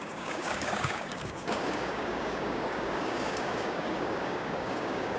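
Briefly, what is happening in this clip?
A fast-flowing river rushing.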